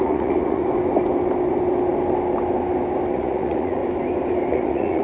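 An engine-like hum held at one steady pitch, over a broad rushing noise.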